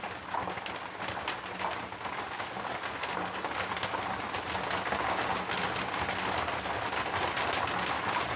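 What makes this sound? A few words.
rain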